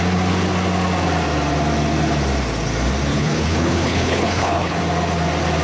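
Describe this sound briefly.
JCB 414S wheeled loading shovel's diesel engine working as the machine drives back and forth over a silage clamp, rolling the grass to pack it down. The engine note rises and falls over and over, easing off briefly several times.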